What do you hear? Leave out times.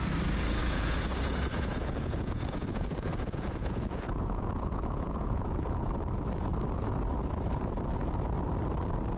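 Riding noise from a Hero Xpulse motorcycle on wet roads: heavy wind buffeting on the handlebar-mounted microphone over the bike and its tyres, loud and steady.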